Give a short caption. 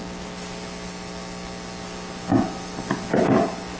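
Steady low electrical hum.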